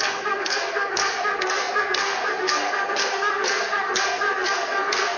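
Audience clapping along in time, about two claps a second, over a brass band playing a march with long held notes.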